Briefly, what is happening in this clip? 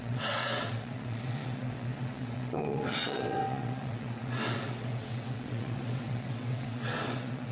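A man breathing hard while recovering after a weightlifting set.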